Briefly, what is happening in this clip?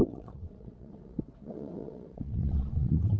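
Muffled underwater gurgling and sloshing of water around a submerged camera.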